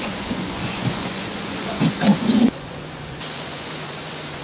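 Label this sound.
axe cleaning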